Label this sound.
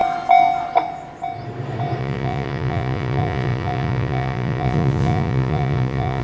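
train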